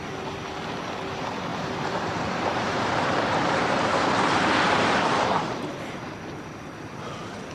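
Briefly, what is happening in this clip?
A car approaching.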